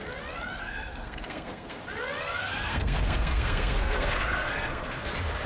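Starship bridge alarm sounding in repeated sweeping tones, the sign of a ship in crisis. About two and a half seconds in, a deep rumbling boom sets in over it and becomes the loudest sound.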